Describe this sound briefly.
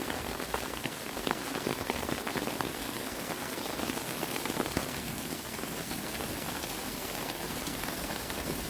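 Heavy rain falling steadily.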